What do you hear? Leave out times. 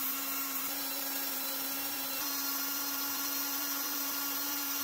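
Drill running at a steady speed as a makeshift lathe, spinning a small wooden dowel dial on a tape-wrapped hole saw bit while it is sanded.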